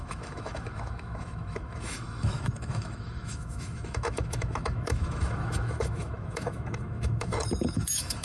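Small, irregular clicks and light scraping of a thin driver tool and screw against the plastic cabin air filter housing as the cover is fastened, starting about three and a half seconds in, over a steady low hum.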